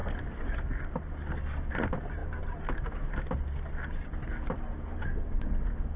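Jeep Wrangler Rubicon's V6 engine running at a slow rock crawl, a steady low rumble heard from inside the cabin. Several sharp knocks and clicks come through as the Jeep works over the rocky trail.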